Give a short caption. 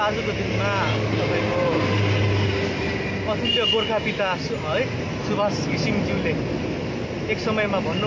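A motor vehicle engine running steadily, with short snatches of voices over it.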